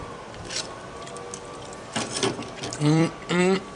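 A man making two short closed-mouth 'mm' hums near the end, the sound of someone savouring food. Before them, a few light clatters of metal tongs being handled and set down on a wire rack.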